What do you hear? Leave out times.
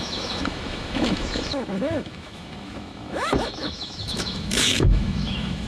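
Thule Tepui rooftop tent being folded shut on a vehicle roof.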